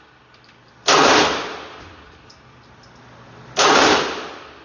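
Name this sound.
pistol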